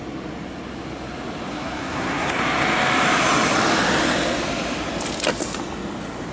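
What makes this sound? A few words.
cat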